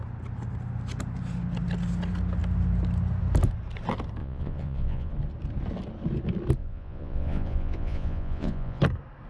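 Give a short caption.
Handling noise: a cardboard product box and a small power inverter with its cables are picked up and set down on a weathered wooden surface. There are scrapes and about eight sharp knocks and clicks, over a low rumble.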